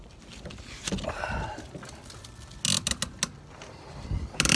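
Handling of a canoe tie-down rope with its hook and quick-release pulley: a few brief scuffs and clicks, a cluster about three seconds in and the loudest near the end.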